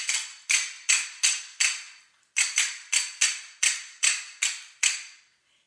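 A pair of small cup-shaped hand cymbals struck together again and again, about two or three clear metallic rings a second, each ring fading before the next. The strikes come in two runs with a short pause between them.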